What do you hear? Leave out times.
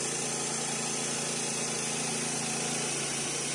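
Woodland Mills HM122 portable bandsaw mill's 7 hp gas engine running steadily under load as the band blade saws lengthwise through a sycamore log.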